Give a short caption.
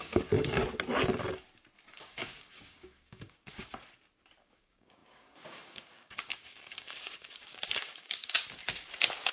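A mail package being torn open and its paper packing crinkled by hand.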